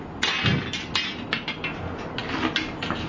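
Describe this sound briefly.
Long iron hooks and a pole-mounted metal scoop clanking and scraping against each other and the rim of a clay tandoor oven as baked loaves are lifted out.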